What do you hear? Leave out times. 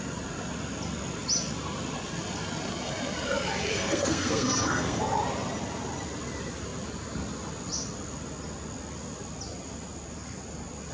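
Forest ambience: a steady high-pitched insect drone.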